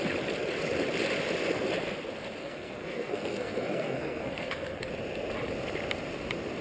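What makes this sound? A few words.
surf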